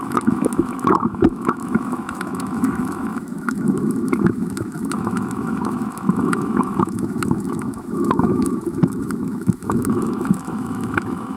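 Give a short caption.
Underwater sound through a camera housing: water swirling and gurgling, with scattered sharp clicks.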